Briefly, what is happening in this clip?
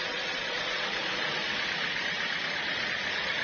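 Band sawmill running, its blade cutting lengthwise through a squared teak beam with a steady sawing noise.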